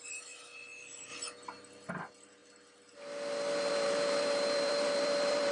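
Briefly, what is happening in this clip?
A few light knocks of wood and a push stick being handled.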